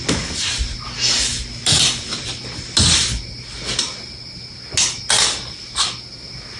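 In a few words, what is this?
knocks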